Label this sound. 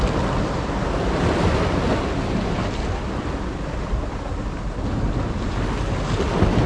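ocean waves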